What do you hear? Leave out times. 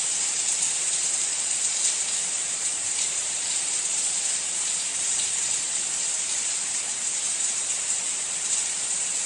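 Steady rain falling, a continuous even hiss that stays at the same level throughout.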